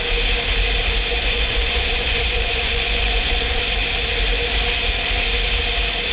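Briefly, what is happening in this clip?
Motorcycle cruising at a steady speed, its engine holding a constant drone, with heavy wind rumble on the microphone.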